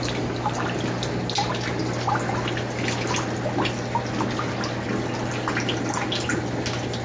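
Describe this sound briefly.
Aquarium water dripping and bubbling in irregular small plinks over the steady low hum of the tank's pumps.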